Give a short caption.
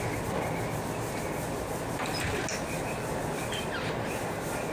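Packaging being handled: faint rubbing and rustling.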